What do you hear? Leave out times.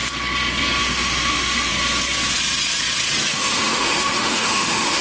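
Tractor engine running with a Baumalight MP348 brush mulcher's rotor spinning.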